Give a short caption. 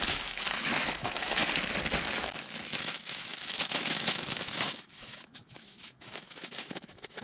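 Plastic packaging crinkling and rustling as a parcel is unwrapped by hand: a plastic courier mailer and a plastic-wrapped garment.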